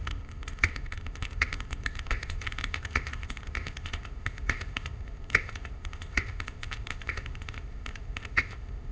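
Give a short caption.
Continuous, irregular typing on an NK65 EE mechanical keyboard with an aluminium plate, C3 Equalz Dragonfruit linear switches and GMK keycaps. The keystrokes come quick and uneven.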